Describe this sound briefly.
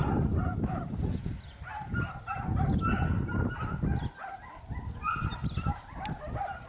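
Dog yipping and barking over and over in quick, broken runs, with bouts of low rumbling noise in between.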